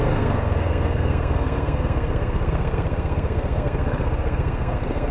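BMW G310GS's single-cylinder engine idling steadily, a quick even low pulsing.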